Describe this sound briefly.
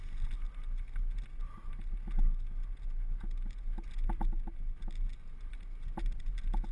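Bicycle riding over a rough, muddy dirt trail: steady wind rumble on the action camera's microphone and tyre noise.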